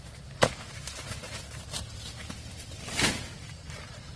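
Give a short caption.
A series of about ten sharp, irregularly spaced cracks over a faint low hum.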